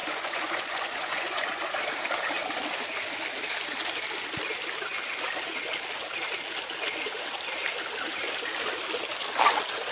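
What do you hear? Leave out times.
Shallow stream running steadily over rocks, a continuous rushing trickle.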